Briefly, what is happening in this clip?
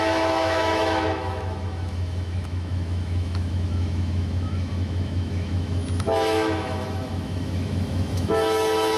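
A CSX GE AC4400CW diesel locomotive's multi-chime air horn sounding six blasts, four long and two short, played as a horn show. Underneath runs the steady low drone of the diesel engines as the freight approaches.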